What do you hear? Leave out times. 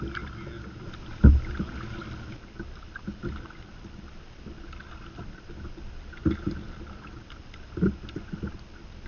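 Kayak being paddled on a lake: double-bladed paddle strokes dipping and splashing in the water, with a few sharp knocks.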